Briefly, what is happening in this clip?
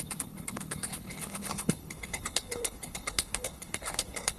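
Hand-cranked winch clicking rapidly as it lowers a whole lamb into a pit oven.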